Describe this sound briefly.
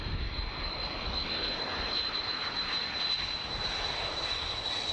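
Boeing 727's three JT8D low-bypass turbofan engines on final approach.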